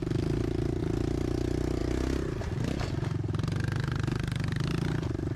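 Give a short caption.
Small pit bike engine running under throttle on a dirt trail.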